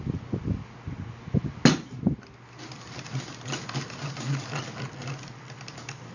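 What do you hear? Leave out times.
Hand-cranked coil-winding machine turning steadily, its crank and gears clattering with many small clicks as No. 19 copper magnet wire winds onto a transformer bobbin.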